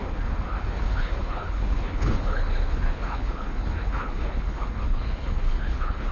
四平路, Shanghai - walking in the Street
walking in the Street, traffic sound, Binaural recording, Zoom H6+ Soundman OKM II